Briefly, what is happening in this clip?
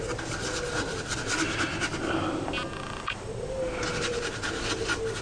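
Wet round watercolour brush swishing and scratching softly across rough watercolour paper while laying a wash.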